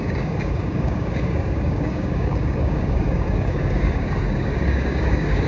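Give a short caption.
City street traffic: a steady low rumble of idling and passing cars.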